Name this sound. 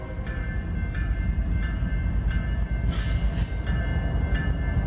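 freight train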